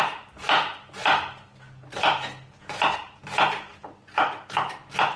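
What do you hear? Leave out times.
Kitchen knife slicing an onion on a wooden cutting board.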